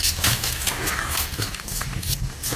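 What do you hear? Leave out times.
Small plastic toys handled with light clicks and taps over a low steady hum.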